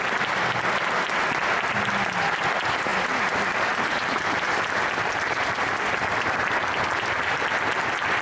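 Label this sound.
applause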